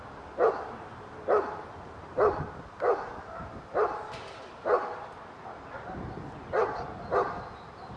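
Briard barking at a man crouched close in front of it while it stands over a basket, guarding the object. About nine sharp barks come roughly a second apart, with a short pause after the fifth.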